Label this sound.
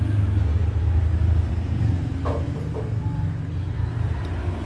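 vehicle engine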